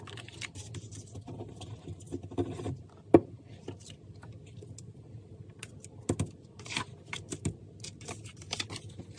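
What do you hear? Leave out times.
Paper and photo prints being handled on a craft table: soft rustles, slides and light taps, with a few sharper knocks.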